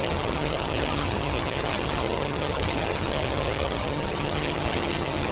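Shallow creek flowing over a rocky bed: a steady sound of running water.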